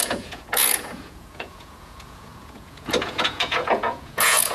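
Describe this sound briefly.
Socket ratchet wrench clicking in short runs of strokes as it tightens the mounting bolt of an aluminium winch hawse fairlead on the bumper.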